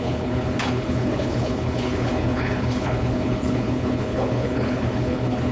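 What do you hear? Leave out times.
Steady machine hum of room equipment.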